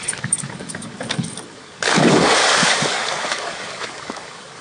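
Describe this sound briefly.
A German shorthaired pointer landing in a pond after a dock dive.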